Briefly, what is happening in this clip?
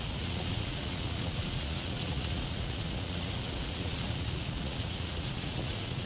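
Heavy rain hitting a car's windscreen and body, heard from inside the car, as a steady, even hiss. A low steady rumble from the moving car runs underneath.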